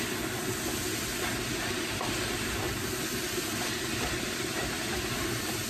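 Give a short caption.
Shredded cabbage and chopped chicken sizzling in a hot wok as they are stir-fried with a wooden spoon, with occasional scrapes and taps of the spoon on the pan; the freshly added cabbage is cooking down.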